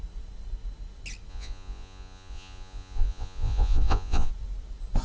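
Pet cockatiel gives two short high squeaks about a second in. Two sharp clicks follow about three and a half seconds in, then a louder rapid pulsed sound near the end.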